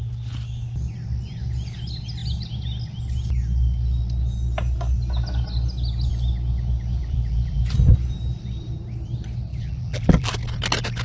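Wild birds chirping with many short, quick, downward-sweeping calls over a steady low hum, with a single sharp knock partway through. Near the end comes a burst of crackling rustles, like a plastic bag being handled.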